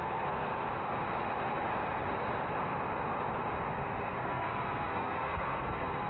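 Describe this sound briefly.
Jet engines of a formation of F-22 Raptors, twin Pratt & Whitney F119 turbofans each, running at taxi power: a steady high whine over a broad rush.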